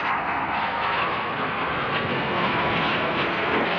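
Fixed-wing aircraft engine noise overhead: a loud, steady rushing sound with no breaks.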